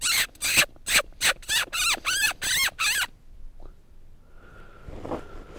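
A predator call blown in a rapid run of short, loud squeals, about three a second, each bending up and down in pitch, imitating a prey animal in distress to draw in coyotes. The calling stops about three seconds in.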